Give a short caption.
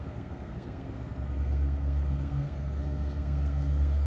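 Steady city traffic noise with a low rumble.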